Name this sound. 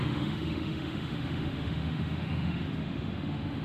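vehicle engine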